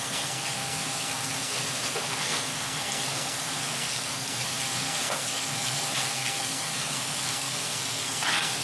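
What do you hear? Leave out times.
Sliced onions and green peppers sizzling on a hot flat-top griddle.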